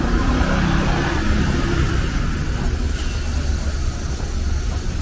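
Street ambience: a steady low rumble, with a vehicle going by in the first half.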